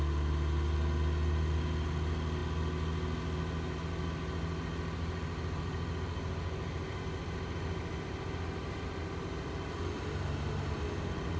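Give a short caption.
Dennis Trident 2 double-decker bus heard from inside the passenger saloon: its diesel engine and driveline run with a steady hum and a whine.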